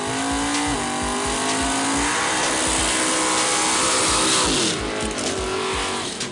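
Drag-race cars launching hard off the start line. The engine note climbs steeply, drops at a gear change about half a second in and climbs again. A car passes close by with a hiss of tires, and its engine note falls away about four and a half seconds in.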